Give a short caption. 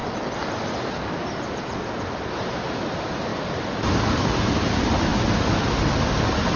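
Creek water rushing steadily over stones.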